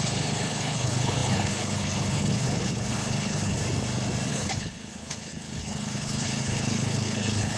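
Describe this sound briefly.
Murray riding lawn tractor's engine running steadily as the tractor drives through snow pushing a front plow blade.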